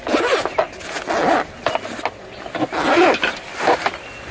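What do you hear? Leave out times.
Zipper on a fabric gun bag being pulled open in a series of short strokes, with fabric rustling and a couple of sharp clicks from handling the gear.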